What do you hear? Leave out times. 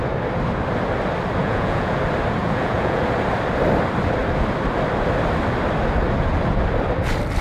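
Wind rushing over an E-flite Conscendo RC glider's onboard camera in flight.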